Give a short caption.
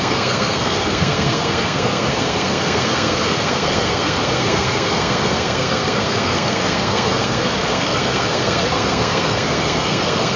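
Water rushing steadily through a dam's open spillway gates and churning over the rocks below.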